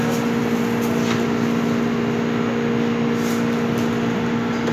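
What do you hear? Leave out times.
Steady low hum of kitchen equipment.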